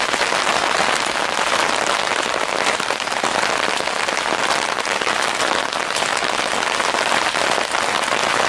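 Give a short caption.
Steady rain pattering down, a dense, even hiss of many small drops that keeps up without a break.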